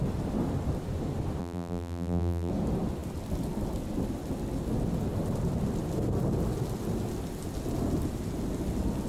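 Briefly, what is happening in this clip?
Thunder rumbling and rolling over steady rain.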